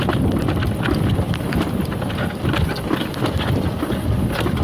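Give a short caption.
Yamaha sport motorcycle ridden over a rough dirt track: the engine running under wind noise on the microphone, with frequent knocks and rattles as the bike jolts over stones and ruts.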